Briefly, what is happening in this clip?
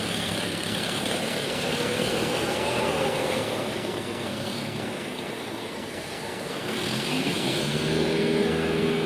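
Forklift engine running as the forklift moves loaded pallets around the yard.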